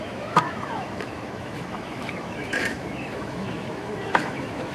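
Open-air street ambience with faint, indistinct voices of bystanders and two sharp clicks, one about half a second in and one about four seconds later.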